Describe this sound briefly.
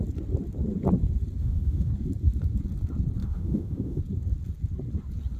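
Moss and grass burning at the edge of an advancing lava flow: a rushing fire sound with crackling and snapping.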